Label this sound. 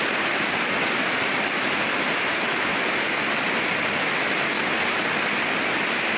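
rain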